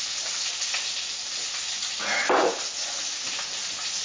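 Hot grease sizzling steadily in a frying pan, a continuous hiss. One short breathy exhale comes about two and a half seconds in.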